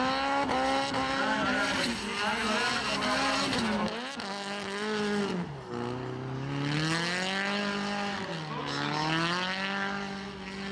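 Drift car's engine revving hard at high rpm as it slides sideways, the pitch dropping and climbing again about four seconds in and twice more later as the throttle is lifted and reapplied, with tyres squealing.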